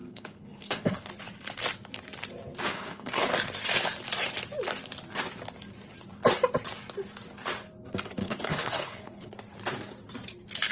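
Plastic food pouches of rolled oats and farro crinkling as they are handled and lifted out of a cardboard box, in irregular bursts.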